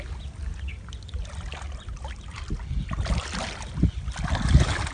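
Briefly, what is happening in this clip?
Legs wading through shallow muddy water.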